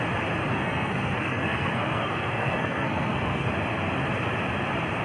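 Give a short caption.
Loud, steady engine noise: an even rushing sound that holds without breaks or changes.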